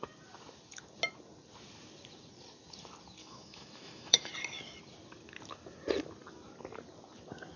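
Metal spoon clinking and scraping against a ceramic soup bowl while eating chicken soup, with chewing between spoonfuls. Several scattered clinks, the sharpest a little past halfway.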